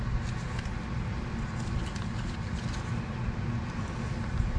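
A few faint clicks and light taps as a greased rear brake pad is handled and seated into the caliper bracket, over a steady low rumble.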